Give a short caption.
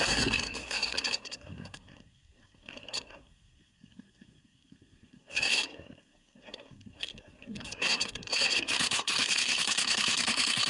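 Paintball marker firing rapid strings of shots close up.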